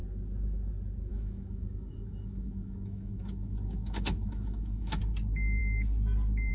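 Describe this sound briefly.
Car engine idling steadily, heard from inside the cabin.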